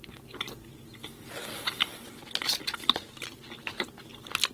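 A person chewing a crunchy cookie close to the microphone: irregular crisp crackles and wet mouth clicks, with a short soft rustle about two seconds in.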